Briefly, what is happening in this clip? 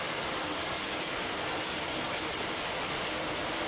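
Automatic facial tissue production line running: steady machine noise with a constant low hum and a few sharp clicks.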